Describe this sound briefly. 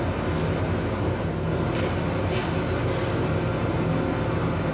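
Loud, steady rumbling drone from a sound installation.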